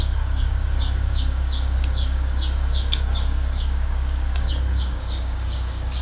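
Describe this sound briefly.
Chicks peeping.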